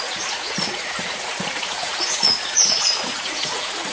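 Water trickling in a small stream under light rain, a steady wash of sound, with birds chirping briefly near the start and again around two to three seconds in.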